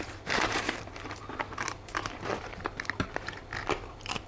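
Snack bag crinkling as in-shell sunflower seeds are shaken out, then a run of short crunches and sharp cracks as the seeds are bitten and chewed.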